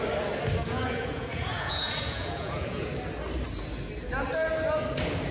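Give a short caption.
A volleyball being bounced and struck on a hardwood gym floor, with sharp thumps at intervals, among players' voices calling out, all echoing in a large gymnasium.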